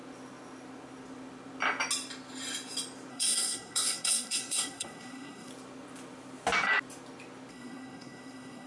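Kitchen utensils and dishes being handled: a run of clinks and short scrapes over about three seconds, then a single louder knock. A faint steady hum sits underneath.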